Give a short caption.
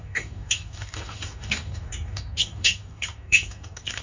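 Water splashing and dripping in a steel basin as a baby monkey is washed by hand.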